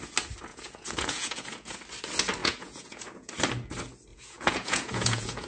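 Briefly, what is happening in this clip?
Sheets of paper rustling and crinkling in bursts as they are unfolded, handled and put back into a cardboard box.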